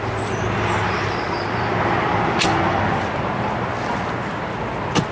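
A garden pick striking hard, dry dirt: a sharp loud hit about halfway through and a softer one near the end, over steady background noise.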